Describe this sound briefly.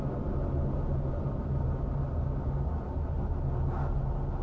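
Dark ambient soundscape: a steady, layered low rumbling drone with a dull top.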